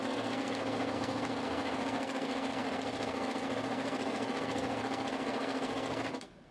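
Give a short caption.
Brother NQ470 domestic sewing machine stitching fast and steadily in free-motion quilting, its motor humming under the rapid needle action of the spring-loaded free-motion foot.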